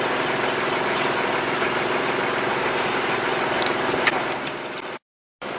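Chainsaw engine idling steadily. It drops a little past four seconds in, cuts out completely for about half a second near the end, then idles on more quietly.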